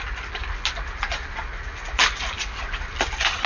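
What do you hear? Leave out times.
A small cardboard box handled and turned over by gloved hands: scattered light taps and rubbing.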